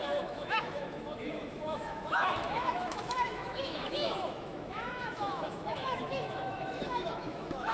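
Overlapping shouts and chatter of coaches and spectators in a large sports hall, with a few sharp slaps about three seconds in.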